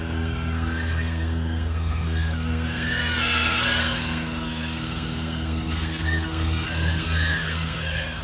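Happymodel Mobula 6 tiny whoop's brushless motors whining, the pitch wavering up and down with the throttle over a steady low hum, with one sharp click about six seconds in.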